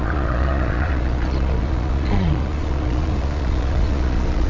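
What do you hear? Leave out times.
Steady low mechanical drone of a fish-pond aerator running and churning the water.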